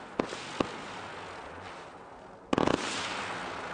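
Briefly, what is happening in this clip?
A Röder Chaos Kometen firework battery (49 shots of 20 mm turning coloured comets) firing in salvos.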